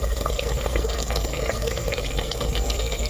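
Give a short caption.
Thick spinach and mutton curry bubbling and popping as it simmers in an aluminium pot, a steady dense patter of small pops.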